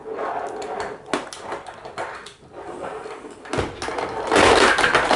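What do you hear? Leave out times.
Plastic clicking and knocking of a Nerf Zombie Strike Ripchain blaster and its linked dart chain being handled on a wooden table.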